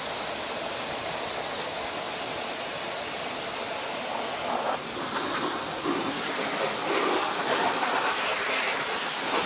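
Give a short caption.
Power washer wand spraying a jet of water across a car's engine bay: a steady hiss of spray whose level wavers as the jet moves over the surfaces.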